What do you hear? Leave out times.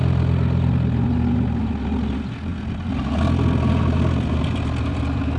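Diesel engines of a JCB 3DX backhoe loader and a Sonalika tractor running. The engine note repeatedly rises and drops back as the backhoe works.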